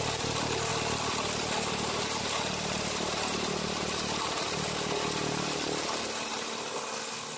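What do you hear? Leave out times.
Bridgeport Series 1 CNC milling machine running.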